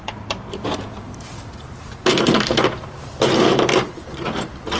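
Metal hand tools such as wrenches clinking and rattling as they are handled on a sheet-metal tabletop, in two short bursts about two and three and a half seconds in, with small clicks before them.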